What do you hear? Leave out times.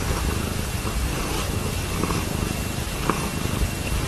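Domestic cat purring faintly and steadily, close to the microphone: a low, even rumble.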